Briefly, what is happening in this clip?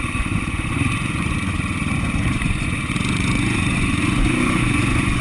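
SWM 300RS single-cylinder four-stroke enduro motorcycle running steadily at low speed, heard from on the bike.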